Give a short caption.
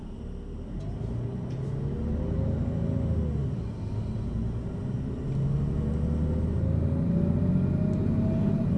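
Mercedes-Benz O 530 G Citaro articulated bus idling steadily at a stop.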